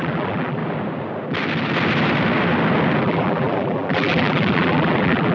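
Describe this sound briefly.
Heavy gunfire and explosions: a continuous rumble that builds up.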